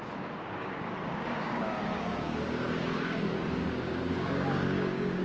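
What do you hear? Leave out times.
A road vehicle driving past on the street.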